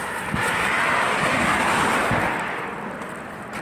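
A vehicle passing by: its road noise swells to a peak about halfway through and fades away. There are two soft bumps, one early and one in the middle.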